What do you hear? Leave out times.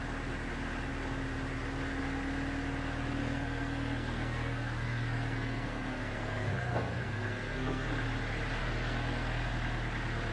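Moffett Mounty truck-mounted forklift's engine running steadily.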